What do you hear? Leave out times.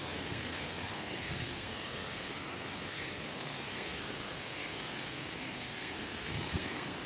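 Steady high-pitched chorus of insects droning without a break, with a few faint knocks and rustles.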